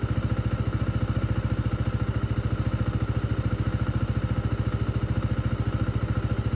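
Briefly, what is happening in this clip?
Motorcycle engine running steadily at an even pitch and level, with no rise or fall in revs.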